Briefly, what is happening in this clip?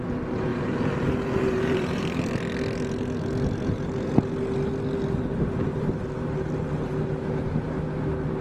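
Car engine running steadily with road noise, heard from inside the cabin while driving.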